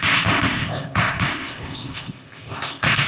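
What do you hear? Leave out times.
Writing on a board: a series of sharp, irregularly spaced taps as the writing implement strikes the surface, with fainter scratching between them.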